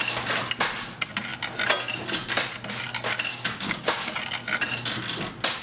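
Quarters clinking and clattering against each other on a coin pusher's shelves, many quick metallic clinks with a steady low hum underneath.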